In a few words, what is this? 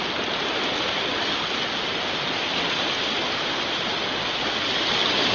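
floodwater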